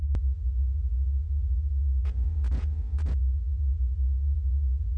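Loud, steady low electrical hum. About a third of a second in there is a click, and a fainter, higher steady tone joins the hum. From a little after two seconds in to about three and a half seconds there is a brief buzzing burst.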